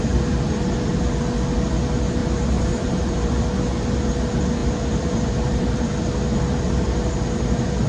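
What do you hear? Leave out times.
Interior running noise of a Sydney Trains Waratah double-deck electric train at speed.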